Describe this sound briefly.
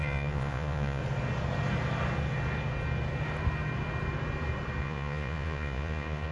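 A train passing with a steady low rumble while railroad crossing bells ring with a rapid, pulsing chime.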